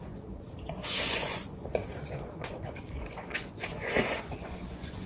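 Slurping cold spicy noodles (bibim-myeon) off chopsticks: two hissing slurps, about a second in and about four seconds in, with a few small clicks between.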